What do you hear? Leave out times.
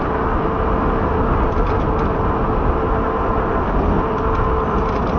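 Fat-tire e-bike's electric motor whining steadily at cruising speed.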